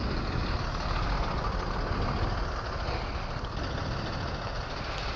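City street traffic: a bus driving past and vehicle engines running at an intersection, a steady, even wash of noise with a low rumble.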